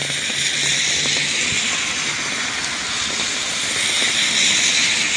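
Heavy rain pouring onto a wet street, a steady hiss, with cars driving through on the wet asphalt. The tyre swish grows louder in the second half as cars approach, and a low engine hum fades out about halfway.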